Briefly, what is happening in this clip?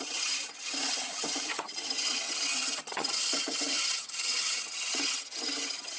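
Heavy speaker road cases being shoved and rolled over rough ground: a continuous rough scraping rattle that swells and eases, with a couple of sharp knocks.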